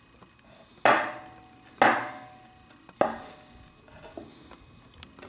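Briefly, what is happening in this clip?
Metal parts of a ball screw assembly knocking on a plywood board.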